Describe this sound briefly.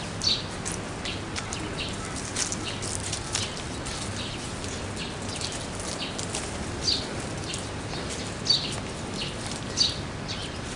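Outdoor ambience.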